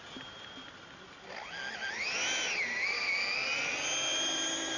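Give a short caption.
Radio-controlled scale model truck's electric drive whining under load.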